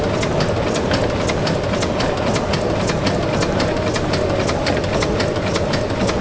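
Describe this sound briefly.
1904 Sulzer tandem-compound steam engine running, its valve gear giving a fast, even clicking over a steady mechanical hum.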